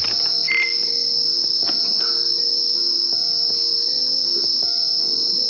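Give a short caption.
Night insect chorus: a steady, unbroken, high-pitched chirring.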